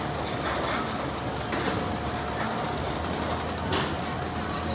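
Mine train roller coaster being hauled up its lift hill: the lift chain and drive running with a steady hum and an irregular clatter, with one louder clank about three and a half seconds in.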